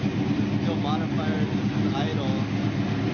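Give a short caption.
Mopar 440 V8 in a 1968 Dodge Charger idling loudly on Edelbrock fuel injection, running rich while the idle fuel is being leaned out.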